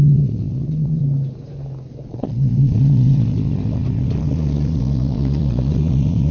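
Nissan Xterra's V6 engine running at low speed as the truck rolls slowly along a dirt track. It drops quieter about one and a half seconds in, then comes back up and holds steady, with a single click near the middle.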